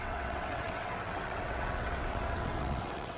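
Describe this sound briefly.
Tractor's diesel engine running steadily at low speed.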